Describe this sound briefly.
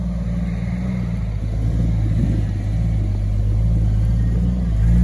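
Land Rover Defender 4x4 engine working in deep mud, revving up and down in several surges with steadier running between them.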